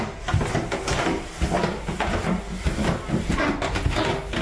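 Footsteps going down carpeted stairs, about two a second, with rustling from the handheld camera.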